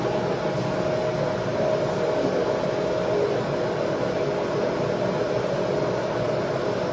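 Steady mechanical hum with an even rushing noise and a faint steady tone underneath, like a running fan or motor.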